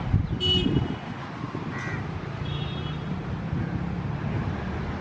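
Steady low rumble of an approaching WAP-7 electric locomotive and its express train, louder for a moment about half a second in, with a crow cawing about two seconds in and other brief bird calls.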